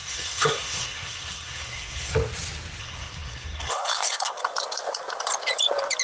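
Kitchen knife slicing tomatoes on a wooden cutting board: a couple of sharp knocks of the blade on the board, then a quicker run of small clicks and taps in the second half. A low background hum cuts off about three and a half seconds in.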